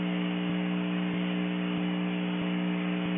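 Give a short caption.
Steady electrical hum, a constant drone of several pitched tones strongest at the low end.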